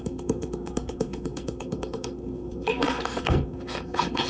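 Onion powder shaken from a plastic spice shaker, a rapid even rattle of about eight taps a second. It is followed by a few louder knocks and rustles of the bottle, with a sharp thump a little past the middle and another near the end.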